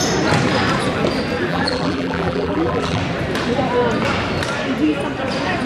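Indoor field hockey play in a large, echoing hall: several sharp knocks of sticks on the ball and the ball striking the boards, with a few short high squeaks, over the steady chatter of voices.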